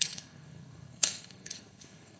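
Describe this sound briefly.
Metal tools and chainsaw parts clinking and knocking as they are handled and set down, in a string of sharp separate clinks.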